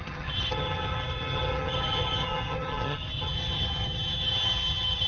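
Car horns honking: two long held blasts, the first starting about half a second in and the second following after a short break, over a steady low rumble of engines and tyres on the road.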